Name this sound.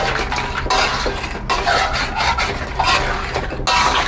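wok spatula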